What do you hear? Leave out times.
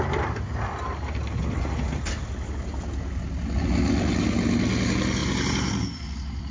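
Straight-piped 6.5 L Detroit turbo-diesel V8 of a Chevy K2500 working under plowing load, its note rising and falling as the throttle comes on and off, with a faint turbo whistle gliding in pitch at times.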